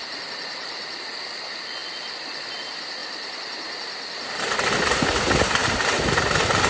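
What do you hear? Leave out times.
Pedal rail bike's steel wheels rolling along the railway track.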